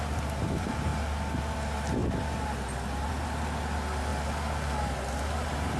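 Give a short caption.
Shantui DH17C2 bulldozer's diesel engine running steadily under load, with a constant whine above the low engine note and a few sharp knocks.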